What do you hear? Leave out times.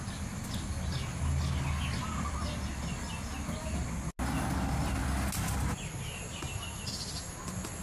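Outdoor ambience: scattered bird chirps over a steady low rumble of wind.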